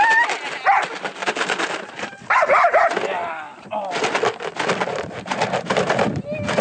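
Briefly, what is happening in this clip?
A protection dog growling and barking as it grips a decoy's padded bite sleeve through a car window.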